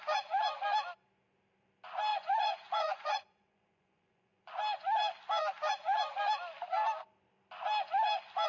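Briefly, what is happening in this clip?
Waterfowl honking.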